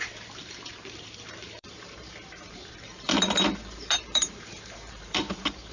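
Tea glasses and dishes clinking: a quick cluster of ringing clinks about halfway through, two lighter clicks just after, and one more sharp clink near the end.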